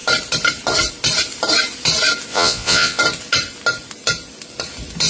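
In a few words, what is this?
wok stir-frying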